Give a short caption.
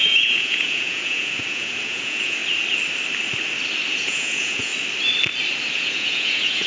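Forest ambience: small birds chirping and calling now and then over a steady high-pitched hiss that runs throughout.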